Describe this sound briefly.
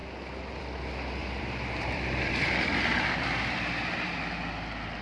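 A car passing on a rain-soaked road.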